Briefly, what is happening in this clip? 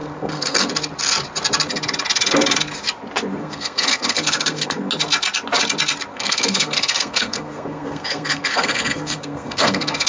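A 20 mm #3 carving gouge paring wood by hand in many short scraping cuts, rounding off hard edges on a carved face.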